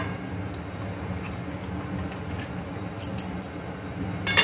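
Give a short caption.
A steel bowl of boiled mutton clinking against the rim of an aluminium kadai as the meat is tipped in: a few light metallic clicks.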